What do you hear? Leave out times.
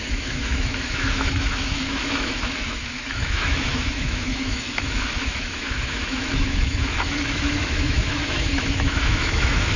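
Wind buffeting an action camera's microphone on a mountain bike going down a dirt trail, with knobby tyres rolling and crunching over packed dirt. A steady low hum sits under it.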